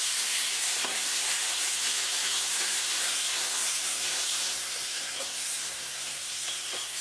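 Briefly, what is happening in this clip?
Kelp stock poured into a hot pan of potatoes coated in seasoning paste, hissing and sizzling steadily.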